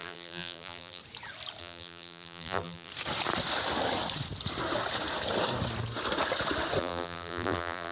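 Shallow muddy water splashing and sloshing over a fishing net, starting suddenly about two and a half seconds in after a quieter stretch, with a sharp tick near the end.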